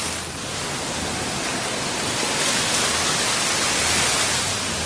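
Steady rush of wind and sea waves washing, with some low wind rumble on the microphone.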